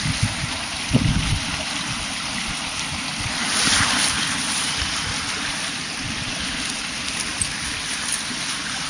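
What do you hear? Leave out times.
Small stream running steadily over a rocky bed.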